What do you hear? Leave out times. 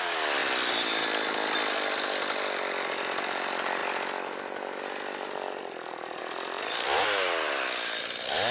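Two-stroke chainsaw revving up in short bursts and dropping back to idle several times.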